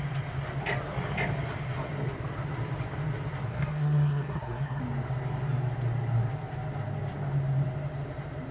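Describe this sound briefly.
Interior running sound of a Kintetsu 9020 series electric train with Mitsubishi motor control, travelling between stations: a steady low rumble from wheels and motors.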